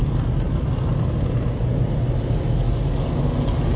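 A field of NASCAR Modified race cars' V8 engines running on the track, a steady, deep engine sound heard through a phone's microphone.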